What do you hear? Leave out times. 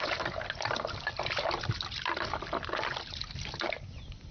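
Water splashing and sloshing in a plastic bucket as blocks of ice are pushed in and swished around.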